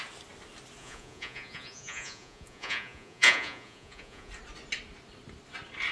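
Sporadic light knocks and clanks of a metal hardtop gazebo's roof cap being handled and fitted onto the steel roof panels, the loudest about three seconds in. A bird chirps faintly about one and a half seconds in.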